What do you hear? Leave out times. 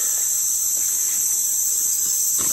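Steady, shrill chorus of insects, a continuous high-pitched buzzing with no breaks.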